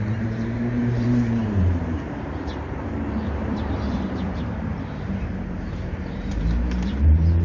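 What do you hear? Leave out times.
Low engine hum of passing traffic that rises and falls in pitch.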